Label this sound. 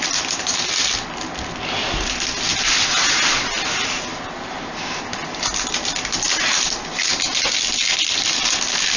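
foil wrapper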